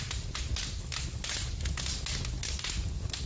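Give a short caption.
Fire crackling.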